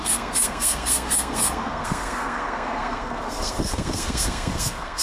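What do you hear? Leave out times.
Aerosol spray can giving two runs of short, quick spurts.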